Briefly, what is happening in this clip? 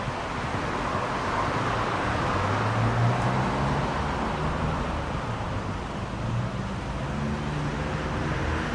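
Street traffic: cars passing on the road.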